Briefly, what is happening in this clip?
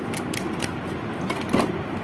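Drill bits and chisels being pulled from and pushed into snug yellow plastic sleeves and handled over a plastic tool case, giving scattered light clicks, taps and scrapes.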